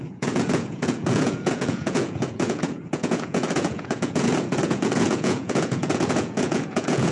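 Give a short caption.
Fireworks display barrage: rapid, near-continuous bangs and crackling from many shells bursting at once, barely pausing.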